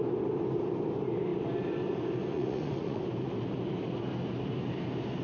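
CAF 8000-series Madrid Metro train approaching through the tunnel into an underground station, a steady rumbling run of wheels and motors that echoes off the station walls.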